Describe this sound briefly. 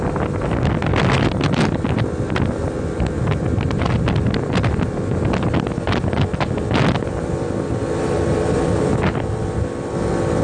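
Kymco quad bike's engine running at steady speed while riding, with heavy wind noise on the microphone.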